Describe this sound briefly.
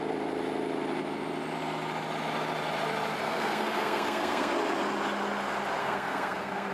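Heavy diesel trucks hauling cane bins driving past one after another: engine running with steady tyre and road noise.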